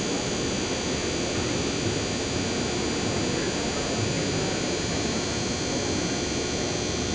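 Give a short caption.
Steady ambience of a large indoor arena: an indistinct murmur of spectators under a constant hiss and faint steady high tones, with no distinct events.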